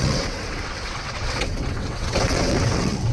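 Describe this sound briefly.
Wind buffeting and rumble on an action camera's microphone as a bike is ridden over grass, dirt, leaves and pavement, with frequent knocks and rattles from the bumps.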